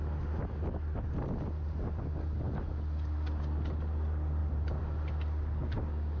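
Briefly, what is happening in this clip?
Evinrude 60 hp outboard motor running at speed with a steady drone, under wind buffeting the microphone and water rushing past the hull.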